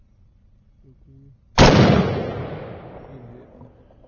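A single gunshot about two seconds in, very loud, its echo dying away over about a second.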